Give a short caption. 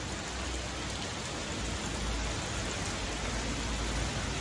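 Heavy rain pouring down on the street and roofs, a steady hiss with water streaming off the eaves.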